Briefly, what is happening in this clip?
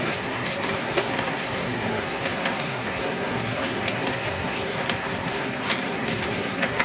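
A spatula scraping and knocking against a frying pan as rice is stir-fried, in scattered clicks and scrapes over a steady hiss and low hum.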